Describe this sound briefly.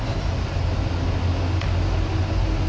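Steady low background rumble with a few faint, sharp clicks.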